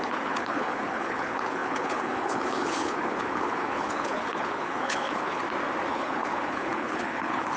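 A tennis ball bounced on the court before a serve: short sharp taps spread about a second apart. Behind them is steady outdoor background noise with a few faint bird chirps.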